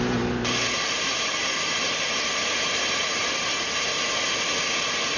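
A steady, high hiss like rushing air, starting suddenly just under half a second in and cutting off near the end, followed by a short knock.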